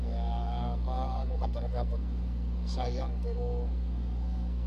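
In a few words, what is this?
voices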